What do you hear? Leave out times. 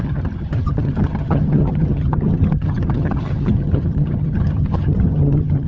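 Commencal Meta TR 29 mountain bike ridden fast over rocky trail: a continuous loud rattle of tyres, chain and frame, full of rapid small knocks and clacks over a low rumble.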